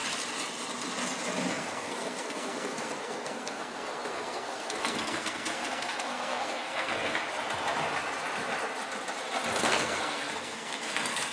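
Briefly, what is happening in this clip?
Lionel O-gauge toy electric trains running on the track: a steady whirring rattle of the motors and wheels on the rails.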